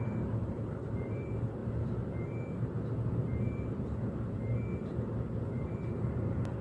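Steady low background hum, with a faint high double chirp repeating about once a second.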